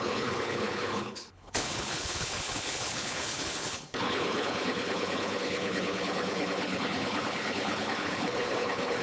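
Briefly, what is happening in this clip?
Bench drill press running steadily, its twist bit boring into a wooden handle block held in a vise.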